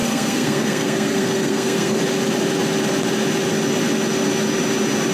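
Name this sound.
CNC lathe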